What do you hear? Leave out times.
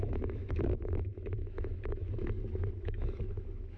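Mountain bike riding down dirt singletrack: heavy wind rumble on the camera microphone over the tyres running on dirt, with many small clicks and knocks as the bike rattles over rough ground.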